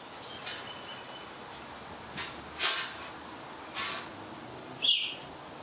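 Five-week-old White Swiss Shepherd puppies moving about a metal food bowl: a handful of short, separate noises over a steady hiss, the last and loudest a brief high squeak.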